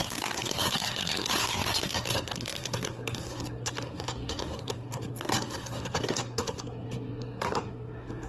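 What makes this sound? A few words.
candy wrapper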